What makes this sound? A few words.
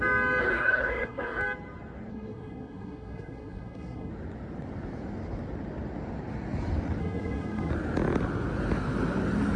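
car horn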